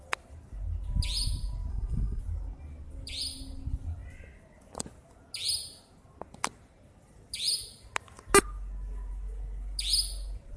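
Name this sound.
nightjar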